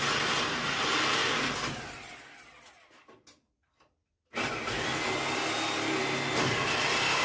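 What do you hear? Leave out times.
Handheld power tool working on the bare metal of a stripped Scout 800's front frame, with a steady whine under a harsh rubbing noise.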